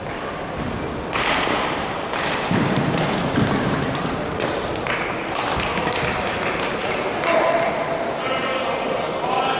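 Badminton doubles rally: rackets hitting the shuttlecock in sharp cracks several times, with footfalls thumping on the court and voices in the hall.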